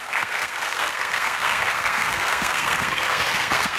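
Audience applauding, swelling over the first moment and then steady.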